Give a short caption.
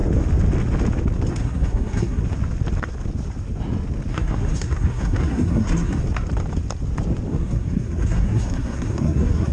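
Wind buffeting the microphone over the tyre roar and rattle of a mountain bike descending a rough dirt trail at speed, with frequent knocks from bumps.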